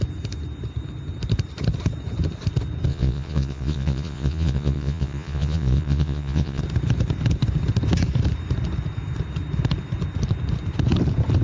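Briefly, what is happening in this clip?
Wind and ride noise on a bicycle-mounted camera: a low, uneven rumble with scattered clicks and rattles.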